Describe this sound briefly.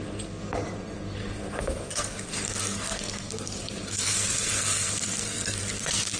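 Grated potato fritters sizzling in shallow hot oil in a fry pan.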